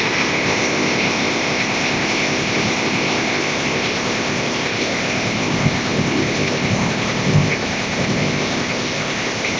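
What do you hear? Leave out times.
Heavy thunderstorm rain pouring down steadily, an even unbroken hiss with no thunderclap.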